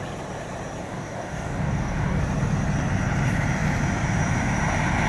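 Fire engine's diesel engine running, a steady low rumble that grows louder over the last few seconds.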